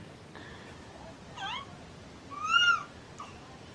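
A 7-month-old baby's two short high-pitched squeals: a wavering one about one and a half seconds in, then a louder one that rises and falls, just before the three-second mark.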